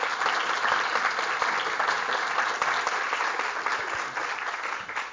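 Lecture audience applauding at the close of a talk, a dense clapping that fades away near the end.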